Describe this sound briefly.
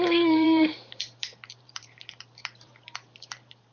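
Light, irregular clicks and taps of a small tool against a cosmetics jar while cream and concealer are scooped and mixed.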